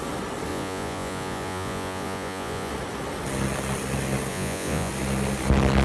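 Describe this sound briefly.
100 W fiber laser cutting machine running while it cuts thin metal sheet: a steady hum.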